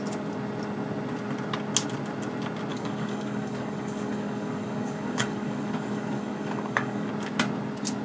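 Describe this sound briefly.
Sharp small clicks and taps, about a dozen at irregular intervals, over a steady low hum, from small tools and camera parts being handled on a workbench.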